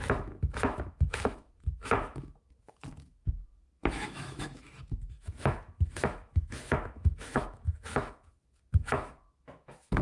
Cutting Apple
apple, cutting, gala